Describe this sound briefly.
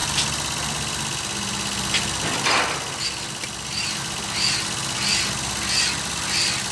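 Diesel engine of a Hitachi crawler-crane piling rig running steadily while the pile hammer drives a square concrete pile.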